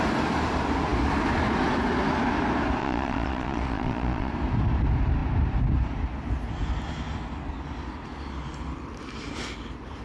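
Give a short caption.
Street traffic: a passing vehicle.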